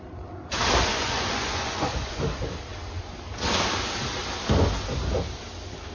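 Water ladled onto the hot rocks of a wood-fired sauna stove, hissing into steam twice: a sudden loud hiss about a second in that fades over a few seconds, and another just past halfway.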